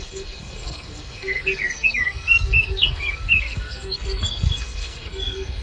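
Birds singing: a quick run of high chirps through the middle, over a faint low two-note call that repeats about every second and a half.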